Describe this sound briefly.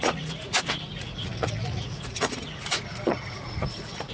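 Clear packing tape and a utility knife worked by hand on a plywood sheet: scattered sharp clicks and taps from the tape, knife and board, over a low steady background rumble.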